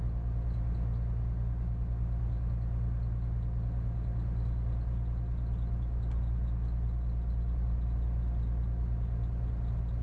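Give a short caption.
Steady low drone of a spits barge's diesel engine running at constant speed while under way.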